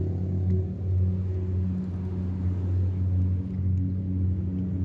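Steady low motor hum with a few faint clicks.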